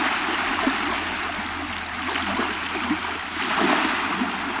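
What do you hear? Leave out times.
Small ocean waves washing onto a sandy beach.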